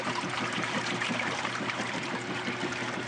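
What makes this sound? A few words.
washing machine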